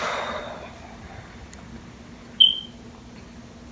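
A woman's sigh, a soft breath fading over about half a second, then a single short, sharp click about two and a half seconds in.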